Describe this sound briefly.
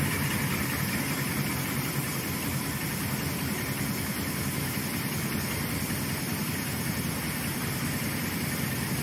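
GE U20C diesel-electric locomotives, with their twelve-cylinder FDL engines, running steadily under load as they haul a loaded freight train.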